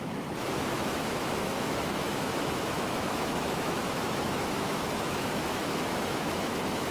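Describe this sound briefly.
Steady rushing roar of a whitewater rapid, water pouring over rock ledges.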